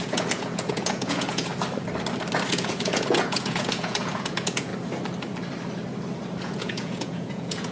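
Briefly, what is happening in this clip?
Typing on a computer keyboard.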